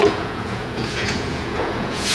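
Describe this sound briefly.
Sharp plastic knocks and clicks with some rubbing as the Yamaha Tracer 9 GT+'s rider seat and under-seat bodywork are handled and the seat is set back onto its mounts.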